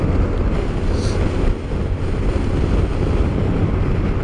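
Steady low rumble of wind buffeting the microphone of a rider on a moving Honda XRE 300 motorcycle.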